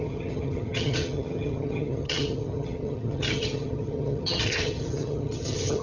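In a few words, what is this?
knife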